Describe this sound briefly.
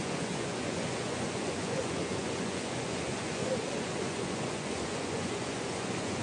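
River rapids rushing over boulders: a steady, even rush of white water.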